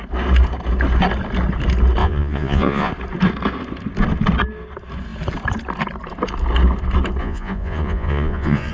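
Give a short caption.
Water sloshing and moving around a camera held in the water, muffled, with scattered clicks and knocks and low rumbles that swell and fade irregularly.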